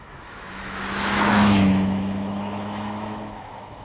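BMW Z4 coupe's straight-six engine and tyres driving past. The sound swells to a peak about one and a half seconds in, then the engine note drops slightly and fades as the car goes away.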